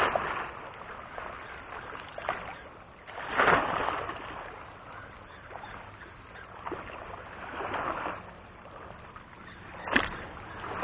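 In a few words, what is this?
wind and waves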